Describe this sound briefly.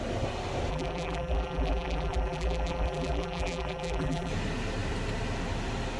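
Steady hum of a 2012 Jeep idling, heard from inside the cabin with the climate-control fan running.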